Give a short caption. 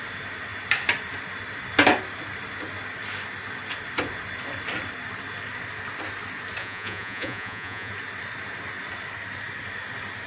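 Sparse light clicks and taps of a utensil and small bowl, with the rustle of the dry yufka sheets, as the egg-and-milk mixture is spread and the pastry is folded on a wooden board, over a steady faint hiss.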